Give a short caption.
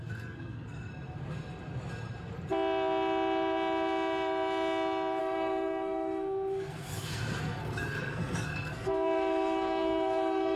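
Locomotive air horn sounding a chord in the long-long-short-long pattern, the standard signal for a grade crossing. Under and after it is the low rumble of the train running.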